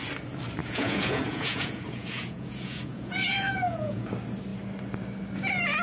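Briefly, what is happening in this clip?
Domestic cat meowing for food, four separate meows.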